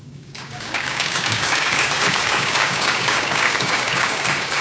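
Audience applauding, starting about half a second in, in response to a person in the crowd being singled out.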